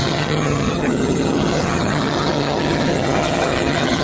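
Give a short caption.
Toyota Fortuner SUV's engine revving up and down as it drives through mud, heard from a distance, over a steady rush of noise.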